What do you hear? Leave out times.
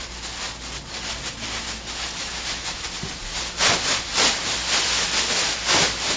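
Rustling noise that builds up.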